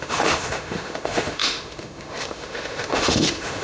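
Plastic bag crinkling and rustling in a few short bursts, with light scrapes, as a bagged plastic comic slab is handled and lifted out of a cardboard box.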